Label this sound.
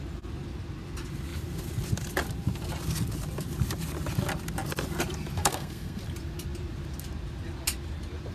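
aircraft cabin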